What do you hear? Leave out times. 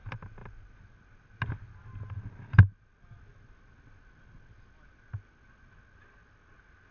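Irregular bursts of rustling, scraping and clicking from a climbing harness, rope and metal carabiners moving right against a body-worn camera as the abseiler shifts into position on the ledge.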